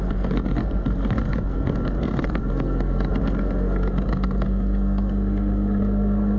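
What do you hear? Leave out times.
Racing go-kart engine heard from on board, running hard around the track with its pitch rising and falling through the corners and straights.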